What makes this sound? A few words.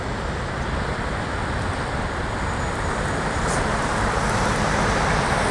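sea surf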